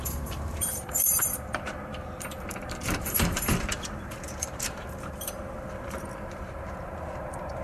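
A bunch of keys jangling, loudest about a second in, then a few sharp metallic clicks about three seconds in as a key goes into and turns in a glass door's lock, over a faint steady hum.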